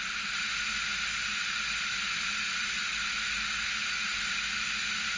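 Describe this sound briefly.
Diamond DA40 NG light aircraft's turbo-diesel engine and propeller droning steadily in level flight, with no change in pitch or loudness.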